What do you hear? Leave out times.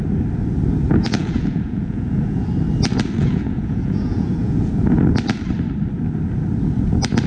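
Fireworks display.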